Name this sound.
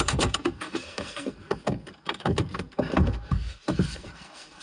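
trim panel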